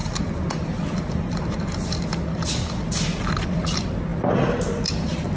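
Gloved hands working the tyre and inner tube on an electric scooter's rear wheel as the tube's valve stem is pushed out through the rim: faint rubbing and small clicks, with one sharp knock a little past halfway.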